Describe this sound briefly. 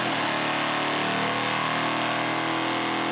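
1995 Cadillac V8 revving up and held at high revs through a tyre-smoking burnout, its spinning rear tyres adding a hiss.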